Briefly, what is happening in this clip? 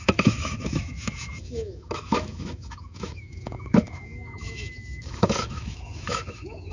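Hollow plastic PVC pipes knocking and clattering against one another as they are laid side by side by hand.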